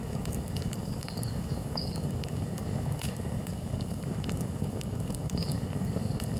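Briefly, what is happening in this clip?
Log campfire burning, the wood crackling and popping at irregular moments with a few loud sharp pops, over a low steady background.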